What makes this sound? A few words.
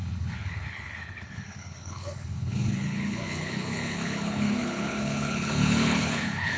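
wire stripper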